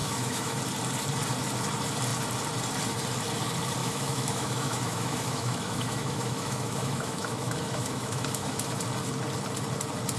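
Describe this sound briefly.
Pork and onion frying in a frying pan, a steady sizzle while it is stirred with chopsticks, with a faint steady hum underneath.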